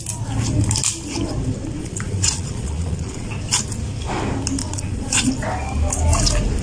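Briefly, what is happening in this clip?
Clear blue glitter slime being squeezed, kneaded and stretched by hand, giving frequent irregular sticky clicks and pops.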